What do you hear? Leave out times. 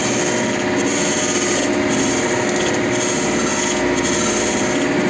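HP LaserJet Pro MFP M428dw laser printer running.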